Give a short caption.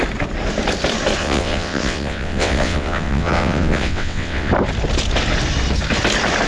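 Wind buffeting the camera microphone on a mountain bike descent, with the tyres rolling over dirt and the bike rattling and knocking over bumps.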